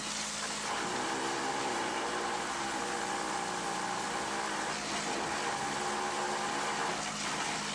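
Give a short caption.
High-pressure sewer jetter running, its pump driving water through a nozzle inside a length of pipe.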